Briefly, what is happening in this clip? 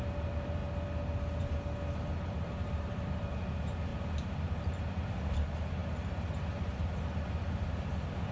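Inside a Wright Scania Solar single-deck bus under way: the diesel engine's steady drone mixed with road noise, and a few light rattles from the body.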